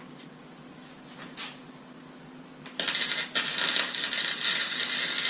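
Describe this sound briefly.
Wire-feed welder arc welding a bracket onto an exhaust tip pipe: three runs of steady, loud crackling.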